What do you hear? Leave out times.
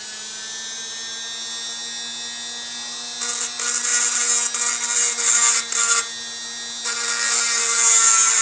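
Dremel rotary tool spinning up to a steady whine.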